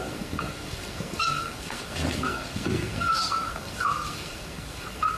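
Marker squeaking against a writing board in a string of short, faint strokes as words are written out.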